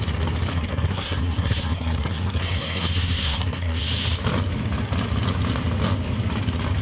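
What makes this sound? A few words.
race car engine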